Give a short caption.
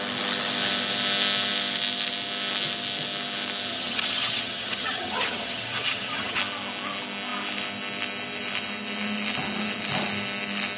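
AC TIG welding arc on aluminium.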